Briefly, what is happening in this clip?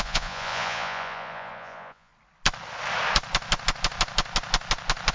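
PSA AR-10 semi-automatic rifle in .308 with a tanker-style muzzle brake, fired rapidly to empty a 25-round magazine: a quick string of about eight shots, a short pause, a single shot.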